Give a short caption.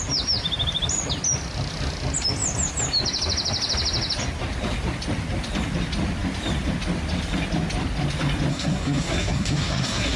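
Pannier tank steam locomotive and its coaches approaching and running past, growing steadily louder.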